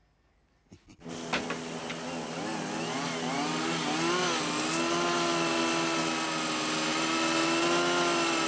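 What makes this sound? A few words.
wood chipper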